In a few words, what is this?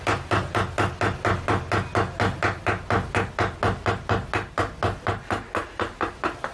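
mallet and chisel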